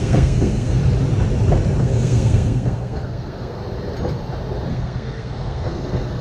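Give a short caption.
Open-topped Blackpool tram running along the track, heard from on board: a steady low rumble of wheels on rail with occasional light clicks.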